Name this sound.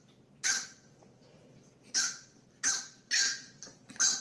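small animal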